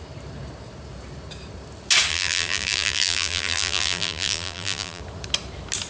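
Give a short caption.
Parchment paper lining a baking dish crinkling and crackling.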